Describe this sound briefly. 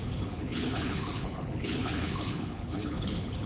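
Kitchen tap running into a stainless-steel sink, water splashing as it is used.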